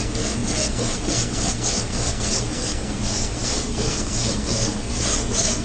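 Foam brush swishing back and forth across the resin drills of a diamond painting as sealant is brushed on, a scratchy rubbing stroke about three times a second.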